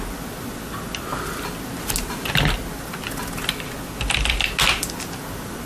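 Typing on a computer keyboard: scattered single keystrokes and short runs of clicks, the busiest run about four and a half seconds in.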